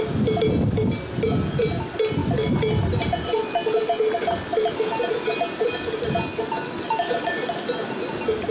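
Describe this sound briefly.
Many bells worn by a flock of sheep clanking in a steady, irregular jangle as the flock walks.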